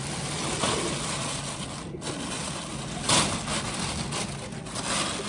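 A large plastic sheet crinkling and rustling as it is unfolded and smoothed down by hand, with a few louder crackles, the loudest about three seconds in.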